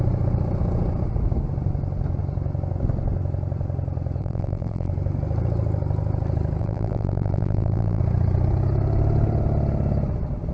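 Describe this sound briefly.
1996 Honda CMX250C Rebel's parallel-twin engine running at low road speed, its pitch rising and falling with the throttle.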